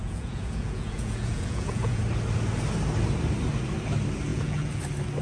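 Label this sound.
rooster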